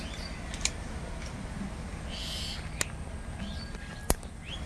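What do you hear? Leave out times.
Fresh yardlong beans snapped into pieces by hand: three crisp, sharp snaps.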